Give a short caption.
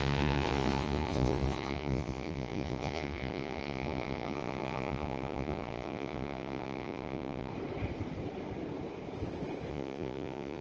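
Tejas Express LHB passenger coaches passing at close range on the adjacent track: a loud steady rumble of wheels on rail with a light rhythmic clack.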